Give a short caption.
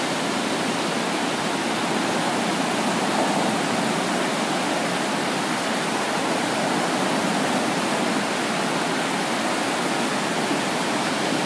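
Small ocean waves breaking and washing up the beach.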